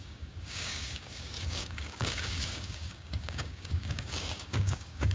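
Small metal hand trowel scraping and digging into dry soil and leaf litter, starting about half a second in, with repeated scrapes, rustling and several sharp strikes of the blade.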